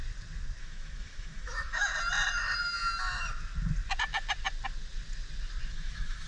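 Rooster crowing once, a call of nearly two seconds starting about one and a half seconds in, followed a moment later by a fast run of about six short clucks.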